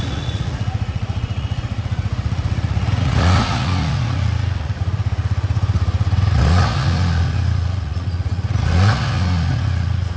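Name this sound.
motorcycle engine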